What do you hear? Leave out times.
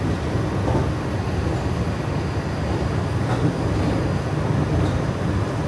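A train running along its track: a steady low rumble with a few faint clacks.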